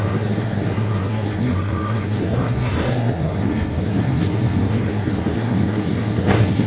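Steady low mechanical rumble, with faint, broken high beeping in the first few seconds and a few sharp clicks, the loudest about six and a half seconds in.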